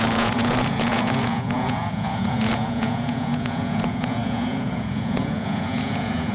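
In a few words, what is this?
off-road buggy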